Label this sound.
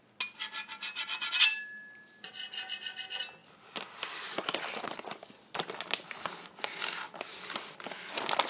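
plastic bag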